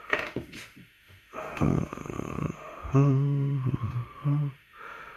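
A low voice making a rough, growling hum, then a steady hummed "hmm" and a short second one. Light clicks of plastic miniatures being handled near the start.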